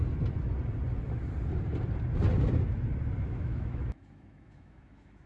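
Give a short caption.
Cab noise of a GAZelle Next van driving on a snowy road: a steady low engine and tyre rumble with a couple of heavy thumps.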